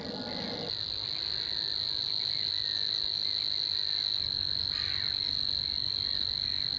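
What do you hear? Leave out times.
Savi's warbler singing its long, even reeling trill.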